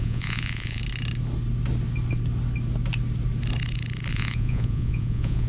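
Two short, hissy swishes, each about a second long and about three seconds apart, with a single sharp click between them, over a steady low hum.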